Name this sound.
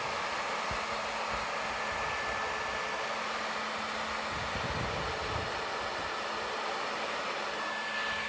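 blower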